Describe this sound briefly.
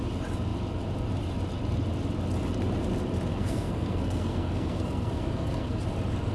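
Steady low rumble of a car driving on the road, heard from inside its cabin while it keeps pace with a freight train.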